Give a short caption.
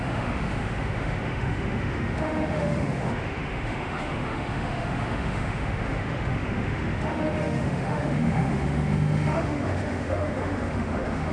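Street ambience: steady traffic and vehicle noise with indistinct voices of a crowd of bystanders.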